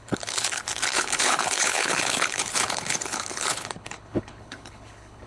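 Trading-card pack wrapper crinkling as it is handled and opened by hand. The crinkling starts about half a second in and stops about four seconds in.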